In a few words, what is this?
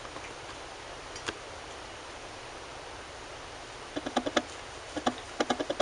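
camera motor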